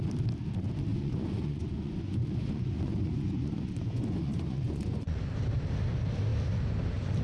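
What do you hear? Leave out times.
Strong wind blasting the camera's microphone.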